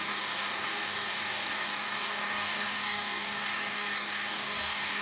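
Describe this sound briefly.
Electric countertop blender running steadily, its motor whirring as it blends a liquid cake mix of eggs, sugar, oil and milk to dissolve the sugar.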